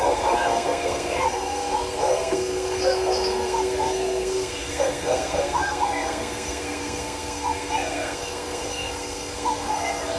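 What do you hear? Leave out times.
A busy chorus of wild birds calling, with many short overlapping low whistled and cooing notes, over a steady faint hum.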